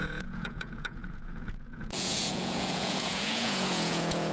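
Turbocharged rally car engine running, with sharp pops and bangs from the exhaust typical of anti-lag. About two seconds in a loud rush of noise sets in as the car goes by, and the engine note falls near the end.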